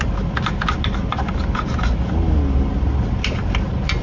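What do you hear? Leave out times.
Scattered sharp clicks and light taps at an irregular pace as hands work a tool over a bicycle's crank and chain.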